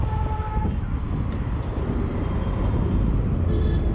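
Motorcycle riding through heavy city traffic: a steady engine and road rumble, with a vehicle horn sounding for about the first second.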